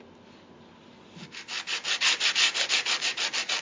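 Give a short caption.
Sandpaper on a hand sanding block rubbing a walnut repair patch flush with the chair's wood.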